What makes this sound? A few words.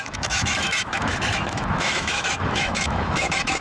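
shovel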